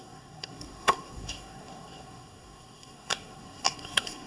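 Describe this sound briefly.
Fingers working slime out of a clear plastic palette case: scattered sharp clicks and small pops, about eight of them at irregular times, as the slime is pressed and pulled against the plastic.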